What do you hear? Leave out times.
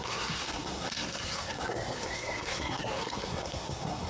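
Savoy cabbage leaves crinkling and crackling as they are pressed into a pot of boiling, bubbling water and turned with metal tongs, with scattered sharp clicks.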